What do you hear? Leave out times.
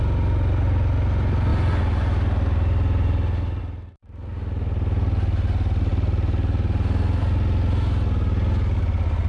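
Four-wheeler ATV engine running steadily under way, with a loud, even engine note.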